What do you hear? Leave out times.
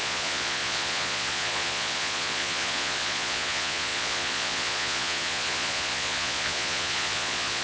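Water-wall fountain.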